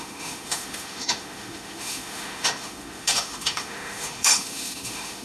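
Metal parts of a coat rack clinking and knocking as its hooked top section is handled and taken apart: scattered light clicks and clinks, with one sharper clank about four and a half seconds in.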